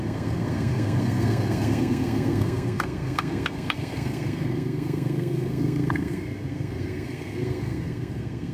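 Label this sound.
rooster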